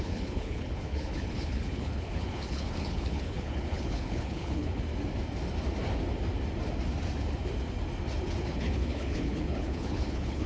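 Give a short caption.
Empty coal hopper wagons of a freight train rolling past: a steady rumble with the wheels clicking over the rail joints.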